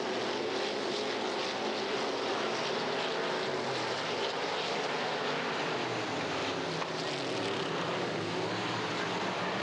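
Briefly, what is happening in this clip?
A pack of dirt-track race cars running laps, several engines sounding at once, their pitch repeatedly rising and falling as the cars pass and come off the turns.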